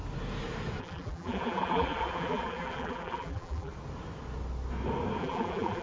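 A woman's slow, audible breathing while she holds a strap-assisted hamstring stretch: long breaths of about two seconds each, with short pauses between, the stronger ones starting about a second and a half and about five seconds in.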